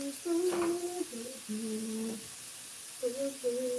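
A woman humming a tune in a series of held notes that step up and down in pitch, pausing for a moment in the middle.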